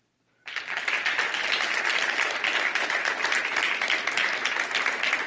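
Audience applauding, starting about half a second in and cutting off abruptly near the end.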